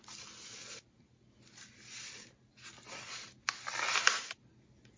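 A foil seasoning packet of au jus gravy mix crinkling in the hand as the powder is shaken out of it, in four short rustling bursts, the loudest about four seconds in.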